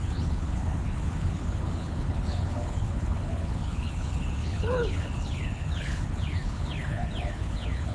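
A songbird sings a run of six or seven short, quickly down-slurred whistled notes from about halfway through to near the end, with scattered fainter chirps. Under it runs a steady low outdoor rumble.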